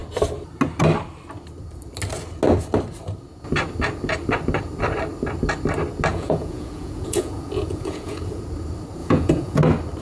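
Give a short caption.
Clear plastic food-storage containers being wiped with a cloth and handled, with many knocks and clatters of plastic on a countertop. Later a plastic bag of panko breadcrumbs rustles and the crumbs are poured into a plastic canister.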